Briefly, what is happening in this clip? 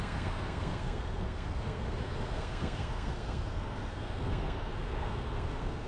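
Steady wind rumble over the microphone and tyre noise while cycling on an asphalt road.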